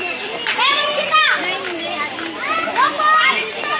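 Children's voices calling out excitedly in short, high-pitched cries, with a few wordless shouts about a second in and again near three seconds in.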